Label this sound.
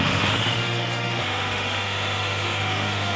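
engine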